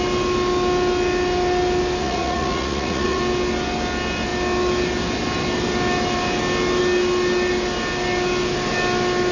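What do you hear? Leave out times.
Steady drone of a ship's engine-room machinery running, with several whining tones held over it that grow and fade in strength.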